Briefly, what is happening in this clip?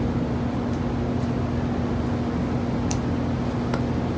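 Felting needle being worked into wool on a felting pad.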